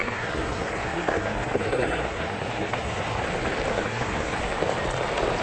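Tyres of a Tesla Model S electric car rolling slowly over gravel: a faint, even crackle of small stones.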